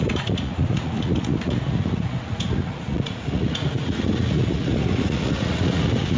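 Steady low rumble of moving air on the microphone, with light, scattered metallic clicks in the first four seconds from a hand tool tightening the 10 mm exhaust fasteners.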